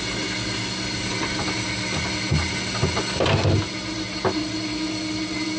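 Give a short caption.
Steady hum of a dialysis machine, with scattered clicks and knocks as parts inside its open back are handled.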